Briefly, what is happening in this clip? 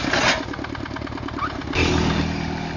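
Dongfeng single-cylinder diesel engine of a two-wheel hand tractor running steadily under working load, swelling louder for a moment several times.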